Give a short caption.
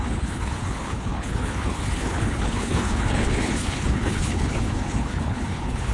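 Freight train rolling past close by, its car wheels clattering and knocking on the rails.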